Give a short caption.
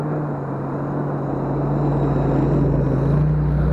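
Large farm tractor's diesel engine pulling a dump trailer, approaching and driving past close by: the engine note grows steadily louder, peaking as the tractor and trailer go by.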